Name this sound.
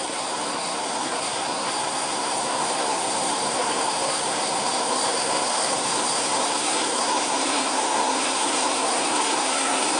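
truck engine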